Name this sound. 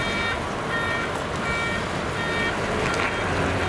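reversing alarm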